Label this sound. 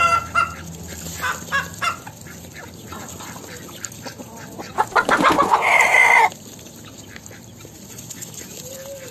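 chicken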